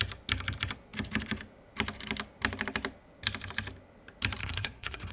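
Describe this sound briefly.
Typing on a Ducky One 2 Mini mechanical keyboard with Cherry MX Red linear switches.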